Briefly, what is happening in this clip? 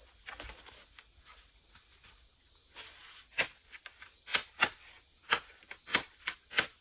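Sharp knocks or taps.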